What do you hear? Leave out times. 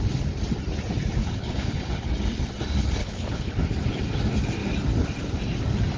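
Kansas City Southern mixed freight train's cars rolling past at steady speed: a continuous rumble of steel wheels on the rails.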